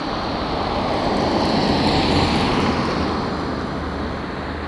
Sound effects > Vehicles
tampere car14
car passing by near Tampere city center
car, vehicle, automobile